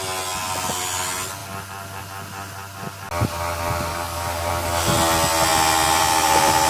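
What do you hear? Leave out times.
Bench polishing motor running with a cloth buffing wheel, a steady motor hum and whine as steel revolver parts are held against the wheel.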